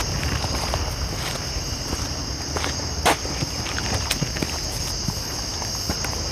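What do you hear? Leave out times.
Footsteps on a dry dirt trail.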